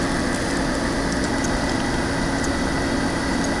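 Steady background hiss with a low hum; no distinct event stands out.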